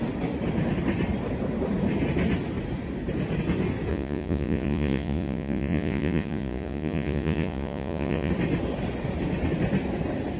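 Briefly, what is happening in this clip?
Freight train of tank cars rolling past at close range: a steady rumble of wheels on rail with a repeating clickety-clack as the wheel sets cross the rail joints.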